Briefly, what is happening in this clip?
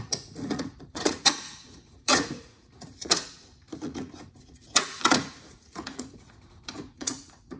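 Irregular clicks and knocks of a storage bracket being worked into place in a snowmobile's engine compartment, its hole pushed over a stud and knocking against the surrounding parts.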